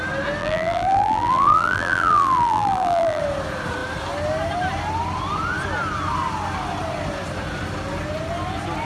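Emergency vehicle siren sounding a slow wail, one tone rising and falling over and over, a full cycle about every four seconds, over a low steady rumble.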